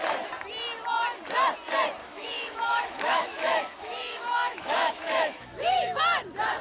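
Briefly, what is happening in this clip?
A crowd of protesters shouting slogans together, with hands clapping along.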